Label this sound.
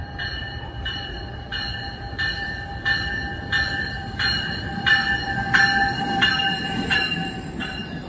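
train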